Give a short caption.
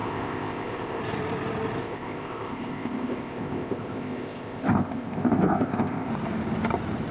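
Hyundai 140 hydraulic excavator running steadily under load while digging and lifting mud.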